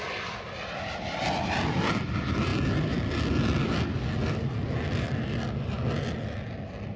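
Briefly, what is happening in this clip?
Blue Angels F/A-18 Hornet jets at full power on take-off.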